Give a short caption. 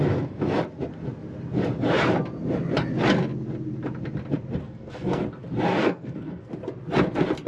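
A slide-out toolbox drawer unit being lifted, shifted and set down into its mounting brackets: irregular scraping and rubbing with repeated knocks.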